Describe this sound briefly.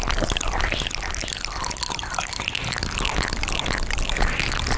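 Close-miked ASMR mouth sounds: a dense run of wet clicks, smacks and pops from lips, tongue and a fingertip pressed against the lips.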